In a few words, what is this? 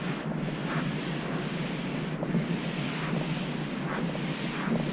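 cloth rubbing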